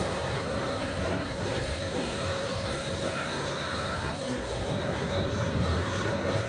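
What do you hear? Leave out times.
Radio-controlled helicopter flying aerobatics: a steady whine from its engine and rotor, the pitch wavering up and down as it manoeuvres.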